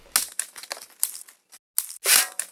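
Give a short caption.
Looped foley percussion made of sharp clicks from snapped wooden sticks and a short scrape of metal sliding.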